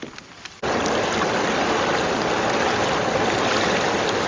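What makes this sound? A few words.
water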